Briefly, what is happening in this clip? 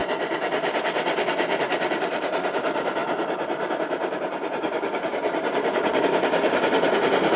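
LBSCR Terrier 0-6-0T steam tank locomotive working a short train of vintage carriages towards and past the listener.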